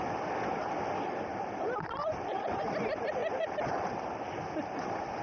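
Whitewater rapids rushing and splashing against an inflatable raft. Voices are partly heard over the water about two seconds in.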